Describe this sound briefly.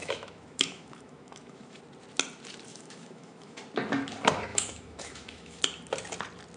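King crab leg shells cut with kitchen shears and cracked open by hand close to the microphone: irregular sharp cracks and snips, with a few longer crunching stretches.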